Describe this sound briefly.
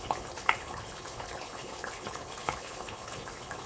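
A wooden spoon tapping and scraping plain yogurt out of a glass bowl into a pan of simmering lamb curry sauce. It gives a string of sharp clicks and two heavier knocks.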